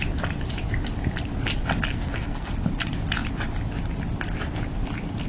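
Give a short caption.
Two cats licking a churu paste treat from a handheld feeder: faint, rapid, irregular wet licking and smacking clicks.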